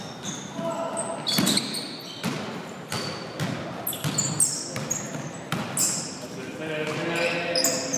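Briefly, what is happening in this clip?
Basketball bouncing on a hardwood gym floor during play, with short high squeaks of sneakers and players' voices calling out.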